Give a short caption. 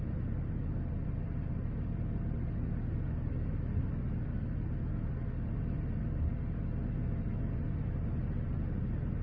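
Steady cabin roar inside a Boeing 787-9 in its climb after takeoff: engine and airflow noise, heaviest in the low range.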